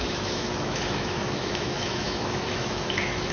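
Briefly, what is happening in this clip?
Pork sizzling steadily as it fries in a pan, with a few light clicks over it and a faint steady hum underneath.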